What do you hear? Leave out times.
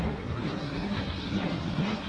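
Passenger coaches of a steam-hauled train rolling past at low speed, wheels clattering and rumbling over the rails as the train pulls out.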